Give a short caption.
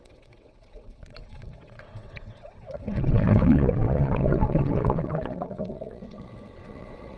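Scuba diver breathing through a regulator underwater.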